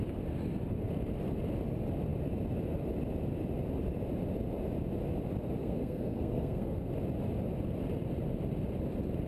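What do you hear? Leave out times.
Wind rushing over the microphone and tyres rumbling on loose gravel during a mountain-bike descent of a dirt fire road.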